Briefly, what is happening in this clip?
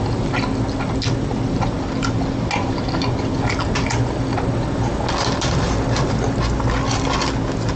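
A person chewing food with small wet mouth clicks, and a few sharper clicks.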